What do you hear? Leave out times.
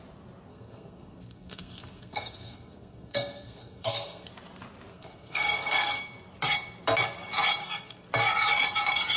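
Knife and spoon clinking and scraping against a stainless steel pot as butter goes into hot olive oil.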